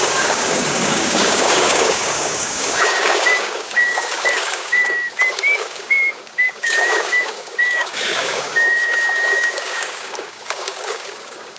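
Small waves lapping and washing against a concrete pier and the rocky shore, rising and falling unevenly. Through the middle comes a thin, high whistle made of short repeated notes.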